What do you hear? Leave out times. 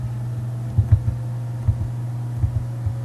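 Steady low electrical hum picked up by the recording microphone, with a handful of soft clicks from working the computer's keyboard and mouse, mostly in pairs.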